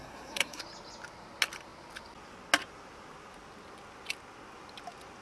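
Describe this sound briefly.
Eggs being cracked.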